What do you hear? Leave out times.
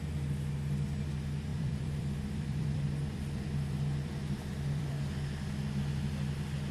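Cabin noise inside a Boeing 787 Dreamliner taxiing after landing: a steady low drone of the engines and air systems with a thin steady whine above it.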